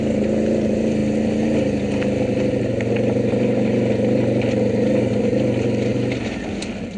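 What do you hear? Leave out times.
ATV engine running as the quad is ridden.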